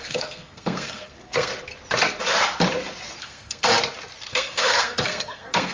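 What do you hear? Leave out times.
Long-handled tool scraping and pushing damp concrete mix across the steel feed tray of a concrete block-making machine, with gritty metal-on-metal strokes.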